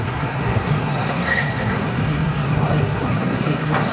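Steady low hum and hiss of machinery in a meat-cutting room, with faint indistinct voices underneath.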